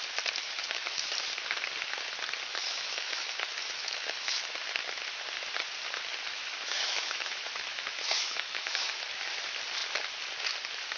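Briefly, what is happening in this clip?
Steady rain falling, an even hiss with scattered sharp ticks of drops.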